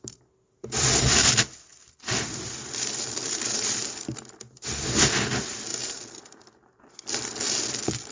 Sound effects > Objects / House appliances
FOODIngr-Samsung Galaxy Smartphone, CU Rice, Scoop, Dig Nicholas Judy TDC
Rice scooping and pouring.
foley, Phone-recording, pour, rice, scoop